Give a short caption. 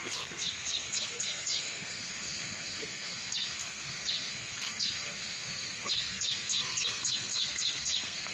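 A bird calling outdoors.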